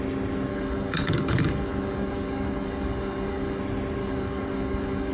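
Two or three small clicks close together about a second in, as hook-clip test leads are handled on a capacitor and the component tester is set testing. A steady low hum runs underneath.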